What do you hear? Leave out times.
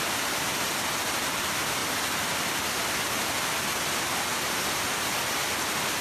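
Whitewater of a river falls rushing over rocks: a steady, unbroken rush of water.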